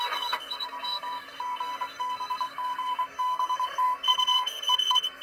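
Morse code (CW) received on a Heathkit HR10B receiver on the 40-meter band: F5IN's reply of thanks and 73, keyed as dots and dashes at one steady beep pitch over band hiss. Fainter Morse signals from other stations beep at higher pitches behind it.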